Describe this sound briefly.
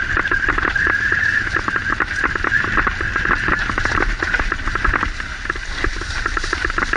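A mountain bike jolting fast over a rough dirt and leaf-covered trail, heard through a bike-mounted camera: constant rattling and bumping over rushing noise.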